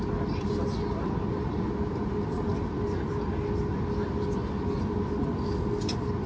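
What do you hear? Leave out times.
Steady engine noise of a Boeing 737 MAX 8's CFM LEAP-1B turbofans at taxi thrust, heard inside the cabin from a window seat behind the wing, with a constant hum of two steady tones.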